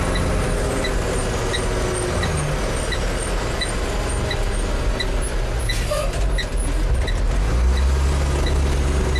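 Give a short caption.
The Cummins diesel engine of a 2005 Autocar Xpeditor garbage truck, heard from inside the cab as the truck drives along.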